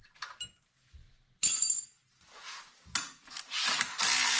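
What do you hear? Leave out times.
A few metallic clinks and taps of a hand wrench.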